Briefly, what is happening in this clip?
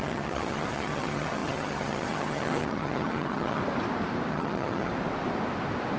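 River water rushing over a shallow, stony riffle: a steady, even rush.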